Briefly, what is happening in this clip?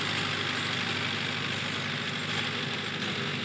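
Mahindra Yuvo Tech+ 585 DI tractor's diesel engine running steadily under load while it pulls a rotavator through the soil.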